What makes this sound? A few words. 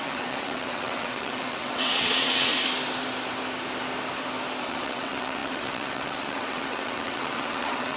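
machinery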